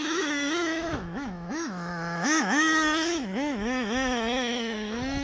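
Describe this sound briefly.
Small nitro engine of an RC monster truck revving up and down constantly as it is driven hard over gravel.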